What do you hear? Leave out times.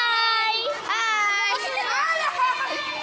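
Children's voices calling out long, drawn-out high greetings, likely a stretched-out "hi".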